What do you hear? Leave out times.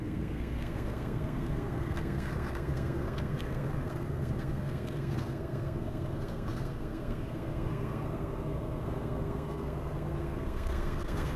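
Mercedes-Benz Citaro city bus running, a steady low engine drone with slowly shifting tones.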